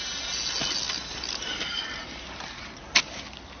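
A landed sturgeon thrashing in shallow water at the bank, splashing, the splashing dying away over the first two seconds. A single sharp click a little after three seconds in.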